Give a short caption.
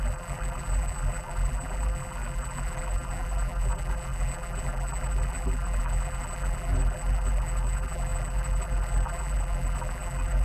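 Steady low electrical hum and hiss from the recording, under a few faint, short vocal sounds from a man doing sit-ups.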